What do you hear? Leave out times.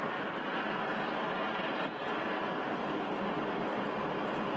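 Jet airliner engines running on the airfield, heard from a distance as a steady rushing noise that swells slightly now and then.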